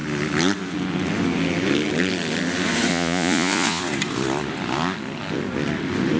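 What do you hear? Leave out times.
Several MX2 motocross motorcycles racing, their engine notes overlapping and rising and falling continually as the riders accelerate and shut off around the track.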